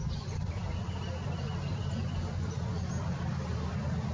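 A steady low background rumble, with faint, thin high-pitched bird calls over it.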